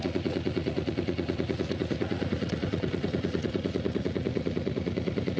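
An engine running steadily with a rapid, even throb.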